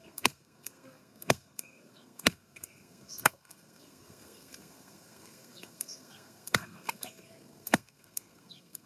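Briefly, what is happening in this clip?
A broad-bladed knife chopping through raw lamb ribs into a wooden log block.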